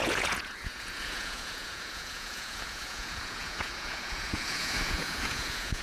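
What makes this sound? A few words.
water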